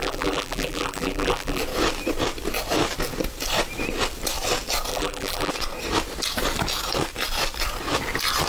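Ice being crunched and chewed in the mouth: a bitten-off chunk of matcha-powdered ice block breaking up between the teeth in a quick, irregular run of sharp crackling crunches.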